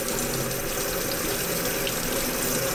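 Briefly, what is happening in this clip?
Tap water running steadily from a faucet, splashing onto a gloved hand and into a stainless steel sink.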